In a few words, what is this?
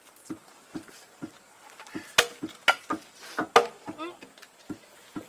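knocks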